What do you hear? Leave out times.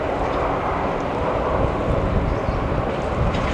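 Steady rumble of jet engines across the airfield, mixed with wind on the microphone.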